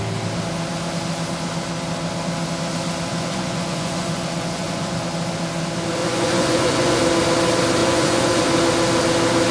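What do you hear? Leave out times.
Combine harvester running while harvesting soybeans, its engine and threshing machinery a steady din.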